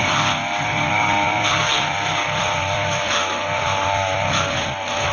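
Petrol brush cutter with a long Tanika blade running at cutting speed, its engine note wavering slightly, with repeated short swishes as the blade cuts through undergrowth.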